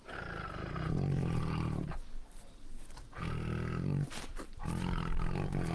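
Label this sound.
leopard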